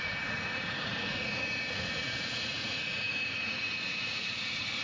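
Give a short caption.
A four-engine turboprop running as it taxis.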